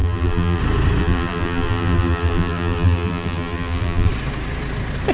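Ford Ranger pickup's engine idling steadily, a low constant running sound.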